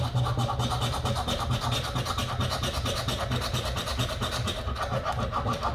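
A coin scraping over a scratch-off lottery ticket in rapid, even back-and-forth strokes, rubbing off the coating over the winning numbers.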